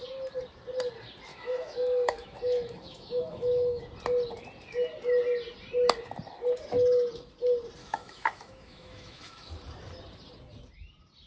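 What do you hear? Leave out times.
Outdoor birdsong.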